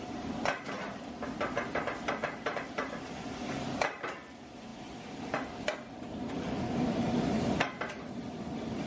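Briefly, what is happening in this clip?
Metal spatula scraping and knocking against a steel frying pan as crab in ghee masala paste is stirred over a gas flame, with the oil sizzling underneath.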